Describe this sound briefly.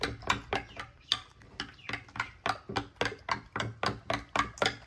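Metal spoon clinking against a ceramic bowl as food is stirred.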